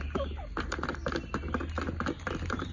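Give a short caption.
Chickens pecking feed off the ground: a rapid, continuous patter of beak taps.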